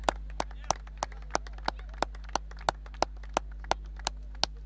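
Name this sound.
clapping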